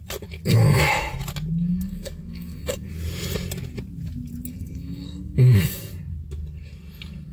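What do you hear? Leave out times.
Someone chewing and crunching a mouthful of cherry slush with Nerds candy in it, between sips.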